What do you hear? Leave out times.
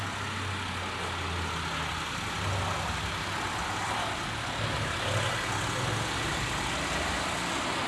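A motor vehicle's engine running, a steady low rumble under general street traffic noise.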